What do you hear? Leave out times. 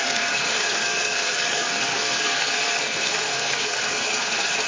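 Steady mechanical hum with a hiss of moving water and a few high, held whining tones, heard underwater.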